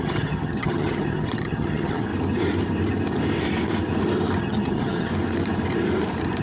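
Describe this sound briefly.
Outdoor ambience: a steady low rumble of wind on the microphone.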